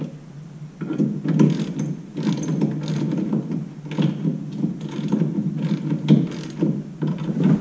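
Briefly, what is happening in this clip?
Hand ratchet wrench clicking in short, irregular bursts while bolts on a brake bracket on the wheel upright are run in and tightened until snug.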